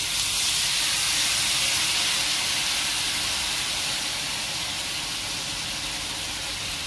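Thin dosa batter sizzling on a hot, oiled non-stick tawa. The hiss starts suddenly as the batter is poured and eases off slowly while the batter spreads and sets into a lacy, holey dosa.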